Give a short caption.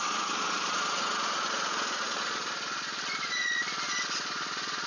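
Engine-driven portable band sawmill running, its blade cutting through a log.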